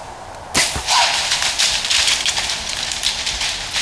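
A sharp crack just under a second in, then a whitetail deer running off through dry fallen leaves: a continuous crackling, rustling patter of hooves in the leaf litter.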